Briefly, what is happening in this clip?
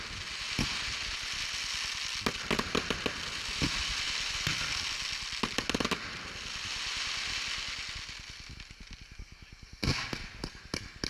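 Aerial fireworks display: rapid sharp bangs and dense crackling from bursting shells and ground-fired effects.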